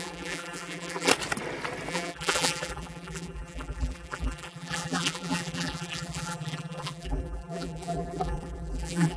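Water pouring steadily from two plastic pipes set through a mud dam, trickling and splashing onto wet sand, with a few sharp clicks.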